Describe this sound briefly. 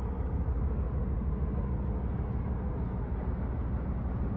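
Passenger train pulling away from a station, heard from the open doorway of a coach: a steady low rumble of the moving coaches running on the rails.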